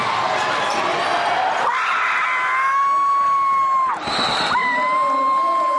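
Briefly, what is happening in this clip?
Gym crowd noise with voices and a basketball bouncing on the court.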